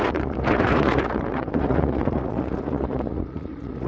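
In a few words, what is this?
wind noise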